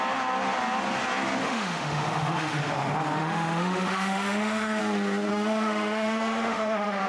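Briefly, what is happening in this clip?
Competition cars at full throttle on a tarmac hill climb, the engine note climbing with revs and dropping at each gear change.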